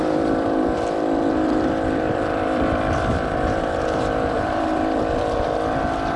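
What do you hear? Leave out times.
A small engine aboard a wooden outrigger fishing boat running steadily at an even speed, with irregular low buffeting underneath.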